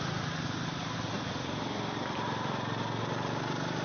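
A small engine running steadily with a low hum, which cuts off near the end.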